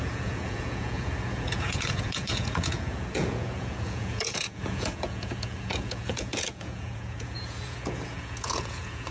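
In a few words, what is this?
car engine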